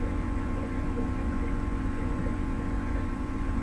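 Steady low electrical hum with faint hiss and no other events.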